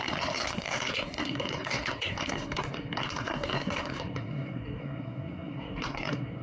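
Plastic bag rustling and crinkling as a hand reaches into it, with many crisp clicks and crunches of starch chunks being handled and chewed; the clicking thins out about four seconds in, leaving a few single clicks.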